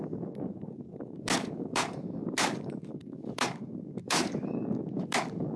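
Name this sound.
rifle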